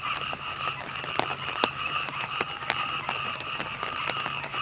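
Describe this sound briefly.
Night rain falling, with many small drop ticks, over a steady chorus of frogs calling.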